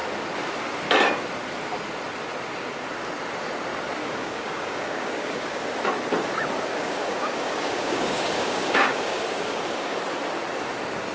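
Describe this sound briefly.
Surf washing steadily onto a beach, with a few short sharp knocks cutting through it.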